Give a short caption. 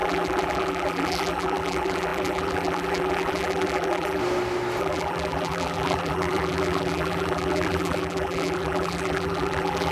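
A paddle boat's paddle wheel turning and churning the river: a steady wash of splashing water over a constant mechanical hum from the boat's drive.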